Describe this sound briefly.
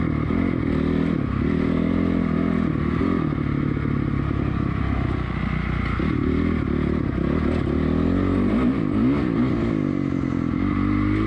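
2006 Honda CRF450R's single-cylinder four-stroke engine under way on a dirt trail, its pitch rising and falling with the throttle.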